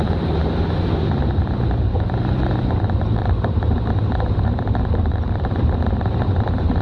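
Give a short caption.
Toyota BJ40's diesel engine running steadily on the move, with wind and road noise.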